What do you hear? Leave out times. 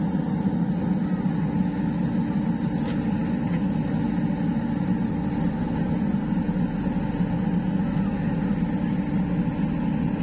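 Diesel engines of a JCB 3DX backhoe loader and a Mahindra tractor running steadily: a loud, even drone that keeps the same pitch without revving.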